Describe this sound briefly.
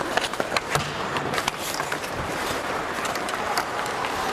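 Ice hockey skates scraping and carving across the ice close by, with sharp clacks and knocks from sticks and puck throughout.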